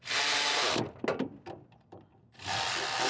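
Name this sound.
power tool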